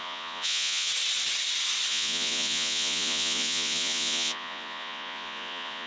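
Compressed-air blow gun hissing for about four seconds, starting and stopping suddenly, cooling a heated plastic bumper panel just pushed back into shape so that it stays there. A heat gun's fan runs steadily before and after the blast.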